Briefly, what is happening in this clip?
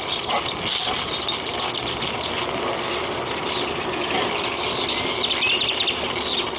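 Outdoor chorus of calling animals.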